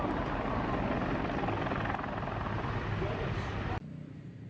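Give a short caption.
Military helicopter close by, its rotor and turbine running loud and steady.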